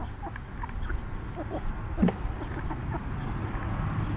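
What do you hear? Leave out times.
Wind rumbling on the microphone.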